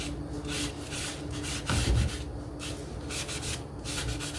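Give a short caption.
Foam brush rubbing wood stain onto thin laser-cut wood in quick, repeated faint strokes.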